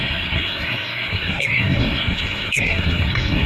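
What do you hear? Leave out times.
Ospreys giving their alert call.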